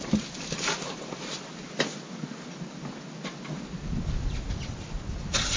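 Warm used engine oil draining from the oil pan in a steady stream into a drain pan, with a light patter and scattered ticks. A low rumble comes in about three and a half seconds in, and a brief hiss near the end.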